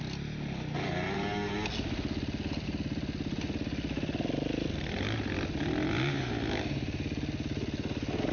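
Off-road motorcycle engine running close to the microphone, revved up and down over and over as the bike is worked through rough ground.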